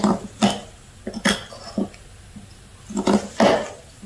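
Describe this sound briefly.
Narrow hand chisel paring and scraping at the edge of a drilled hole in a plywood part. The strokes come as short, irregular scrapes and clicks.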